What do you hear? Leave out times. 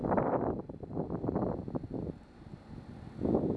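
Wind buffeting the camera microphone in irregular gusts.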